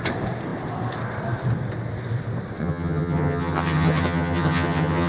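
Wooden roller coaster train climbing the last of the lift hill with a steady low rumble, then cresting the top: from about three and a half seconds in, the rolling noise and wind rush grow rougher and louder as the train starts over into the drop.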